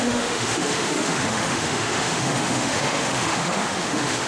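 Steady rush of water in an indoor swimming pool, with small splashes.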